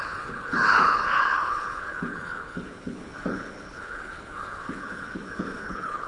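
Whiteboard marker squeaking and scratching across the board in a run of writing strokes, loudest about half a second in.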